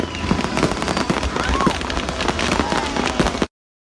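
Fireworks display: a dense, rapid run of bangs and crackles, with voices under it. The sound cuts off suddenly near the end.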